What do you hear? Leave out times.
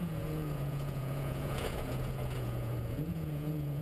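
Nissan Sunny race car's engine heard from inside its stripped cabin.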